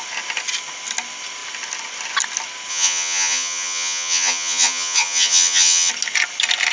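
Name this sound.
wire handling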